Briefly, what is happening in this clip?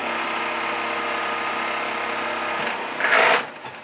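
A Warco lathe running, spinning a rebuilt Lucas motorcycle dynamo with a steady mechanical hum.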